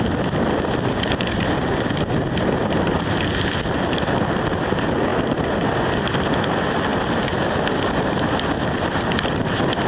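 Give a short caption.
Hurricane-force storm wind buffeting the microphone in a steady loud rush, over choppy, wind-whipped lake water.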